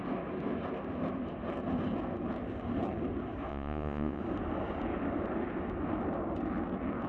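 Jet noise from a twin-engine fighter jet flying aerobatics overhead: a loud, steady rushing roar with no break.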